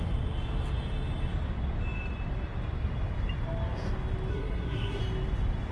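Wind and road noise rushing over a phone microphone while riding along a road: a steady, heavy low rumble. A few brief pitched tones come through, one held for about a second midway and a cluster of several tones near the end.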